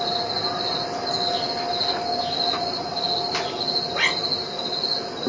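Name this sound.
insect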